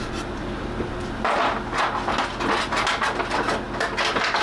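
Small plastic action-figure parts and their packaging being handled: a quick run of light clicks and knocks that starts about one and a half seconds in, over a steady low hum.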